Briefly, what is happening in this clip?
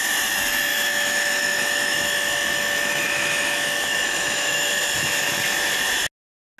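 A steady, high-pitched whine made of several held tones over a hiss.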